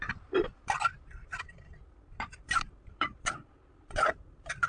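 Light clinks and taps of a glass bowl and a utensil knocking on a plate, about a dozen sharp, irregular clicks, the loudest a little past four seconds in.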